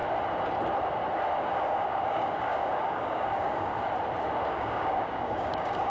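E217-series electric train running along the line, heard from the front of the train: steady, even rolling noise of wheels on rails, without distinct clicks.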